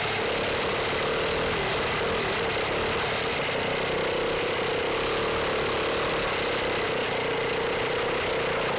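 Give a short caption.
Dirt bike engine running loud and close, its revs rising and falling over and over as the bike is ridden along a trail.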